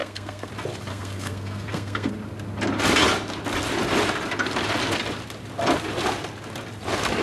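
An excavator's demolition grapple crushing and tearing the wood-framed roof of a house: several bursts of cracking and splintering timber over the steady low hum of the Komatsu excavator's engine.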